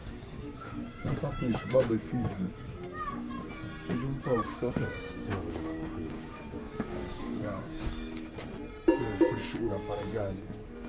M.Lampis Sardinia - children playing with bells